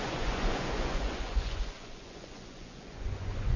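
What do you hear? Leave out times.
Ocean surf: waves washing in.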